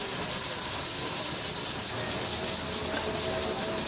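Steady loud hiss of steam venting from a row of aluminium pressure cookers cooking mutton over gas burners.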